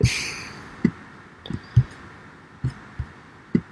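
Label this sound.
computer clicks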